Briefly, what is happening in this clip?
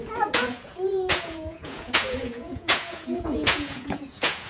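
A stick beating a heap of dried bean plants to thresh the beans from the pods.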